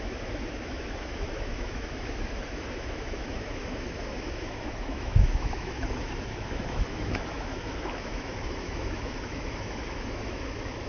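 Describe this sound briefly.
Shallow, rocky trout stream flowing steadily over stones, an even rushing hiss of water.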